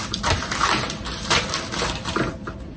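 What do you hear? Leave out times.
Tissue paper rustling and crinkling in irregular handfuls as it is handled for packing.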